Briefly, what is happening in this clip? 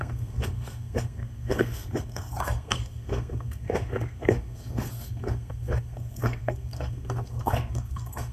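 Close chewing and crunching of a raw Dorset Naga chili pod, seeds and all, heard as a long run of small crisp clicks. A steady low hum sits underneath.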